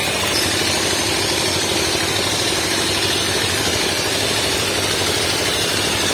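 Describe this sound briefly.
Steady outdoor background noise.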